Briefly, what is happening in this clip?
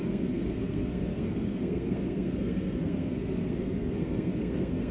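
Aircraft cabin noise in flight: a loud, steady low rumble of engines and airflow heard from inside the passenger cabin, with a faint steady hum above it.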